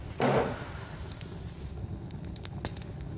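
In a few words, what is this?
room tone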